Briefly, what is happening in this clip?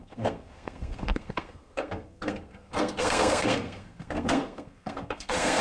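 Plastic clicks, knocks and scraping as a refrigerator's back panel is pushed and seated into place.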